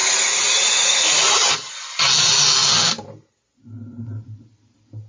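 Bathroom faucet running water into a glass bottle, filling it. The flow sound dips briefly about one and a half seconds in, then stops abruptly a little past halfway as the tap is shut off.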